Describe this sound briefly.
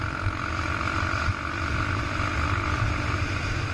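Motocross engine revving up and down as it is ridden hard over a dirt track, with a heavy low rumble of wind on the mounted camera.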